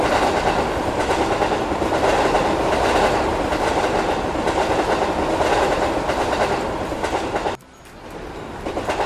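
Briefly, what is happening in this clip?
Train running on rails: a steady rumble with the clickety-clack of wheels over rail joints.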